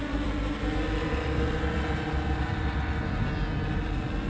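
The four OS 25 two-stroke glow engines of a radio-controlled B-17 scale model running together in flight, a steady multi-engine buzz of propellers.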